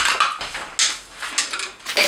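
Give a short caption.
Old plastic conduit, outlets and wiring are pulled off a brick wall and down from ceiling beams, making a run of sharp clicks, knocks and rattles.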